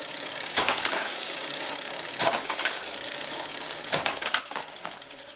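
Hot Wheels Scorpion Speedway's motorized booster whirring steadily while a toy car laps the track, clattering through the booster about every one and a half to two seconds. The whir quietens near the end.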